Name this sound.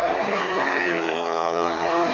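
motorcycle engine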